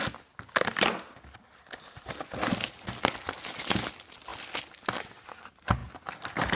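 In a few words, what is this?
plastic wrap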